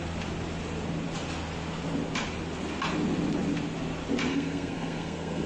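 Carrom striker shot into the coins: a sharp click about two and a half seconds in, with lighter clicks of the striker and coins on the wooden board before and after. A murmur of low voices and a steady low hum run underneath.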